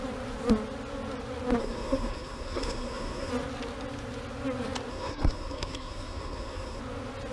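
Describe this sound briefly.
Agitated honeybees buzzing steadily around an open hive frame whose comb has just broken off. A dozen or so short sharp clicks and knocks stand out over the buzz.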